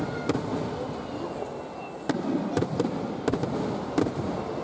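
Aerial firework shells bursting overhead: a string of sharp bangs, about six in five seconds, mostly bunched after a short lull, over a steady background din.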